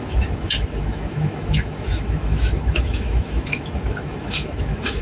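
Wet open-mouthed chewing with repeated sharp lip-smacks, about eight of them, the loudest near the start.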